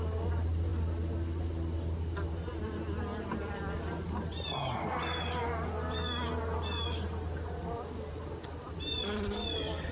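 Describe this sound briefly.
Honeybees buzzing around an opened top-bar hive: a steady hum with faint wavering flight tones.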